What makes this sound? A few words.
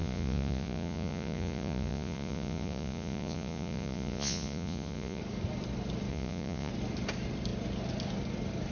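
golf shot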